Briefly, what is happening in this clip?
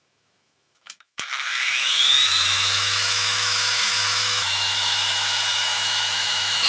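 Electric orbital polisher with a foam pad buffing a resin knife handle. After a short click.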